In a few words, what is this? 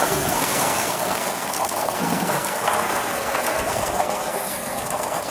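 water splashing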